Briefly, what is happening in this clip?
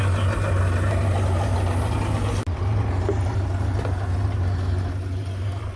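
Yamaha 115 outboard motor idling with a steady low hum.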